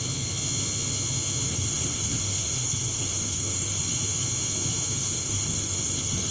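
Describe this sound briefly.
A small liquid-circulation pump and an ultrasonic transducer run together in a water tub, making a constant hiss with several high steady tones over a low hum. Nothing starts, stops or changes.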